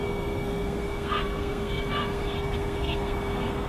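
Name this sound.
bird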